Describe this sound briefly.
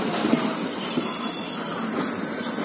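Steel wheels of a moving passenger train squealing against the rails over the steady running rumble of the coaches.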